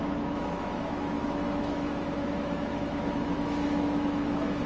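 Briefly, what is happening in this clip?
Steady mechanical drone of the Indian Pacific train beside the platform, one strong low hum held evenly with fainter higher tones above it and a few faint clicks.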